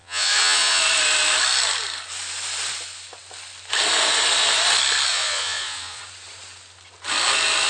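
Greenworks 40V 8-inch cordless electric pole saw running in three bursts as its chain cuts into palm fronds. Each burst starts sharply and winds down after a couple of seconds as the trigger is released.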